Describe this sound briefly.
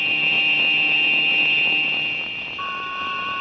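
Dramatic suspense score.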